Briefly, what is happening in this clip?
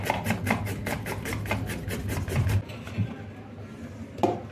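Carrot being grated on a small plastic hand grater.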